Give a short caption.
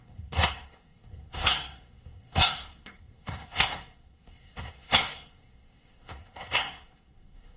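Chef's knife chopping an onion on a cutting board.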